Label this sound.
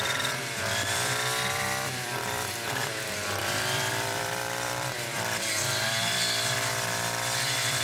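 brush cutter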